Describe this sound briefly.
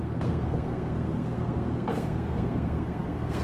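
Knife chopping the ends off ears of corn on a cutting board.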